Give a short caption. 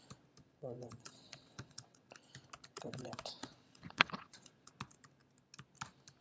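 Typing on a computer keyboard: irregular runs of key clicks as a line of code is entered.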